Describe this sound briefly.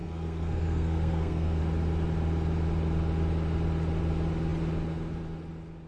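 A vehicle engine droning steadily, heard from inside.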